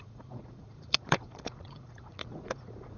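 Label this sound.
painting tools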